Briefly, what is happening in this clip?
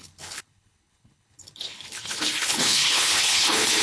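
Chicken pieces frying in hot oil in a wok, stirred with a metal spatula.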